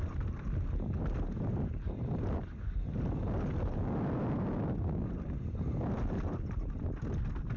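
Loud wind buffeting an action camera's microphone at speed, mixed with the constant rattle and clatter of a downhill mountain bike running over rocky dirt trail.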